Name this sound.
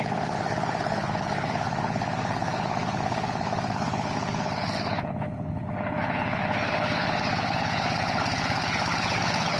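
tractor engine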